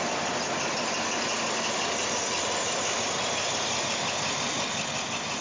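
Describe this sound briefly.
Diesel locomotive engine running as the locomotive moves past close by on the station track.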